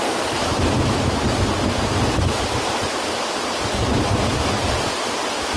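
Tropical-storm wind and heavy wind-driven rain: a steady rush of rain with gusts buffeting the microphone in uneven low rumbles, and a brief knock partway through.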